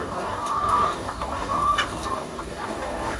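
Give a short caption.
A flock of white laying hens clucking, many short calls overlapping in a steady chorus.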